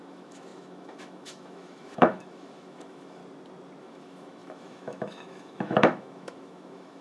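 Kitchen utensil knocks and clinks against a glass mixing bowl as whipped cream is scooped out. There is one sharp knock about two seconds in and a quick cluster of clinks near the end, over a steady low hum.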